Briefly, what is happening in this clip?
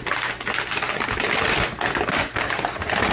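Soft rustling of paperback book pages being handled and turned.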